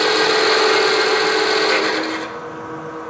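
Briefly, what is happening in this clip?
Wood lathe running with a steady hum while a turning tool cuts the spinning wood.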